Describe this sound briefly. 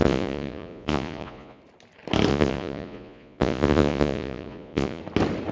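Evolution Fireworks consumer cake firing shot after shot.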